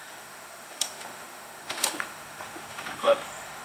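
A few light clicks and knocks as a string trimmer is shifted about on a portable workbench, with sharp clicks about one and two seconds in. A short vocal sound comes near the end.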